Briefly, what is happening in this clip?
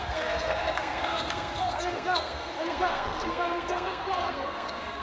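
Indoor sports hall during a dodgeball match.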